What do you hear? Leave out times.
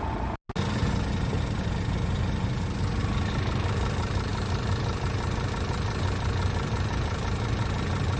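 Scania P280's 9-litre five-cylinder diesel engine idling steadily, heard close up at the open engine bay.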